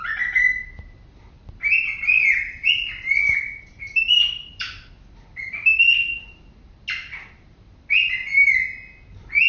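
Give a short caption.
Baby cockatiel singing non-stop: a run of short whistled phrases, each note sliding up and down, with brief pauses between phrases.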